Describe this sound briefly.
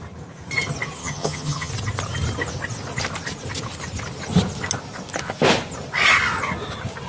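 A knife cutting up a dressed chicken on a wooden chopping block.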